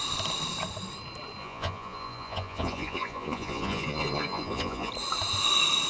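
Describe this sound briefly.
Scuba breathing through a regulator, heard underwater.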